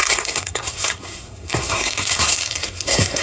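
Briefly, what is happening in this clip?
Foil Pokémon booster pack wrapper crinkling and tearing as it is opened.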